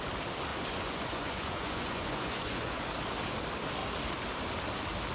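Steady rushing of river water, an even hiss without breaks.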